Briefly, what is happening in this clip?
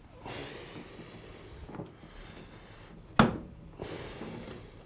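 Rubber hose being worked onto the plastic spigot of a washing machine drain pump, with a spring hose clip squeezed by pliers. Swells of rubbing and scuffing are broken by sharp clicks.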